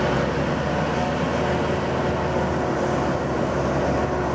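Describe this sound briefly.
Claas Jaguar 960 self-propelled forage harvester running under load while chopping standing maize, with a tractor engine pulling a silage wagon alongside.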